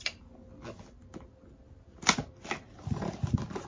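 A small cardboard box being handled and opened: clicking taps and rustling, with one sharp loud click a little past halfway and a run of knocks and scrapes near the end.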